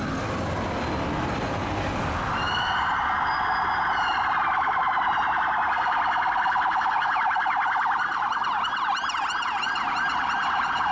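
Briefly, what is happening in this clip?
Police vehicle sirens on an emergency run.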